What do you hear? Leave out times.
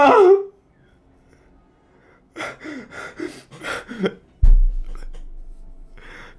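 A young man's choked-up reaction.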